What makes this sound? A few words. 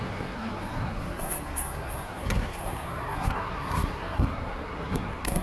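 cricket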